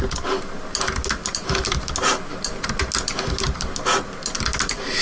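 Computer keyboard keys and mouse buttons clicking in quick, irregular succession as editing shortcuts are pressed.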